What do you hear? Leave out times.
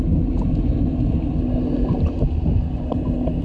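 Underwater sound picked up by a snorkeller's camera.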